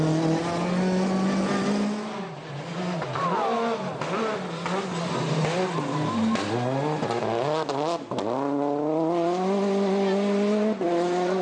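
Peugeot 208 T16 rally car's turbocharged four-cylinder engine at high revs on a gravel stage. It holds steady at first, then the pitch climbs and drops again and again with throttle lifts and gear changes, over a hiss of tyres on loose gravel.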